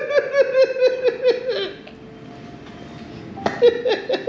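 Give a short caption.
A man sobbing hard.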